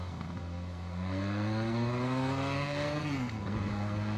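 Benelli 502C's 500 cc parallel-twin engine under way, its pitch rising steadily for about two seconds as the revs climb, then falling quickly about three seconds in and running on steadily at lower revs.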